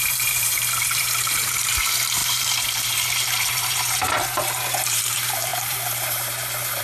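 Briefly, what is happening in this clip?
A few clinks of a metal pot.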